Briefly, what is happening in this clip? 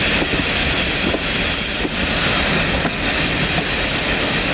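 Train of passenger coaches rolling past close by: a steady rumble of wheels on rails with clatter over the rail joints.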